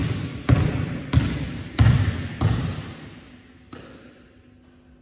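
A basketball dribbled on a wooden gym floor. Five bounces come about two-thirds of a second apart, each echoing through the large hall, then a softer bounce about four seconds in.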